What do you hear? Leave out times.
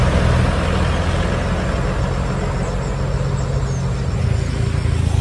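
Road traffic passing on a bend.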